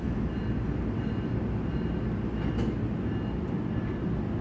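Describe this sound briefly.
NJ Transit Bombardier bilevel commuter train pulling out of the station, its coaches rolling past with a steady low rumble.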